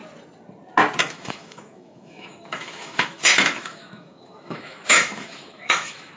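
Kitchen knife slicing carrots and knocking against a cutting board: a handful of sharp, irregularly spaced knocks.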